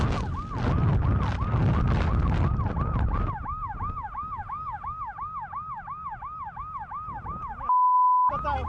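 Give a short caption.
Rushing wind and road noise from a moving vehicle.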